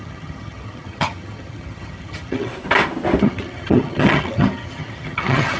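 A laptop being handled and shifted on a desk: a single click about a second in, then a string of irregular knocks and clatters in the second half.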